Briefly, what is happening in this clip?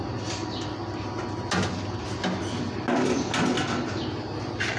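Knocks, clatter and scraping as the washing machine's back panel is worked loose and taken off, with several sharp knocks at irregular intervals.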